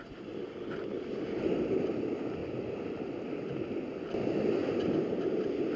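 Small waves washing onto a sandy shore: a steady rushing that swells about two seconds in and again in the second half, with a couple of faint clicks.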